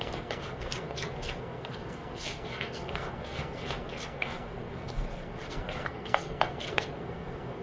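A spoon stirring and scraping thick waffle batter in a stainless steel mixing bowl, a quick run of short scrapes, with a few sharper knocks against the bowl about five and a half to six and a half seconds in.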